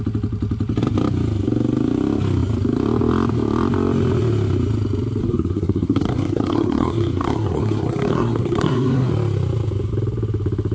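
ATV engine idling with a rapid even pulse, then revved for about eight seconds with the revs rising and falling as the quad sits stuck in deep mud and is pushed, before dropping back to idle near the end.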